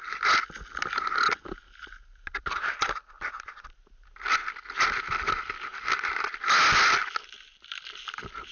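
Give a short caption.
Rough scraping and rubbing noise in irregular bursts as the camera brushes through dry grass and scrapes against dirt and rock, with a faint steady tone underneath.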